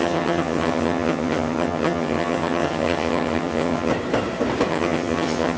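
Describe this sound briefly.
Electric commuter train on the Seibu Ikebukuro Line running past close by, wheels clacking over the rail joints.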